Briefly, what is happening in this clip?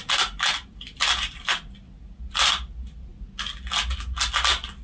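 A 3x3 Rubik's cube being turned quickly by hand.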